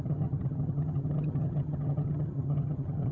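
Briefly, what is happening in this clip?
Kerala temple fireworks (vedikettu): a dense barrage of firework explosions so close together that they merge into one continuous rumble.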